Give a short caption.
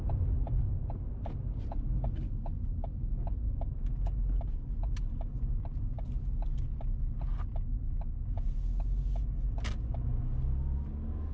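Car engine and road noise heard inside the cabin as a steady low rumble.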